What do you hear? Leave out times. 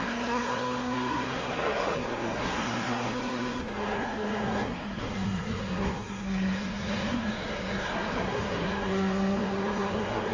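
Ferrari 458 GT3's V8 race engine heard from inside the cockpit. The engine note falls smoothly as the car slows.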